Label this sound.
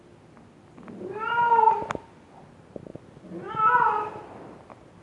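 cat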